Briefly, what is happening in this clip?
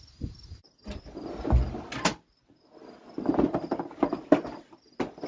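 Several sharp knocks and rattling as a small wheeled electric pressure washer is rolled across a deck and bumped over a door threshold, with a steady high chirping in the background.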